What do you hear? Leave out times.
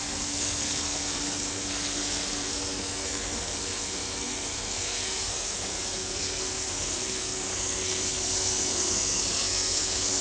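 Pressure-washer jet spraying water onto a split air conditioner's indoor coil during cleaning: a steady hiss of spray over the washer pump's hum.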